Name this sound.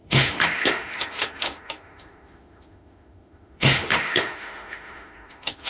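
rifle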